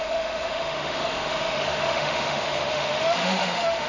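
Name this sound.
vehicle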